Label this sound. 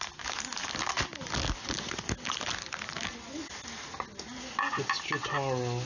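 foil wrapper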